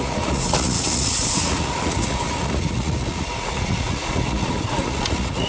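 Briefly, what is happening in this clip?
Regional train running along the track, heard at a carriage window, with a low rolling rumble.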